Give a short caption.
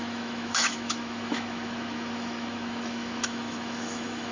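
Electropolishing a stainless steel weld with an electrolyte-soaked carbon fibre brush: a steady electrical hum with a few sharp crackles at the brush.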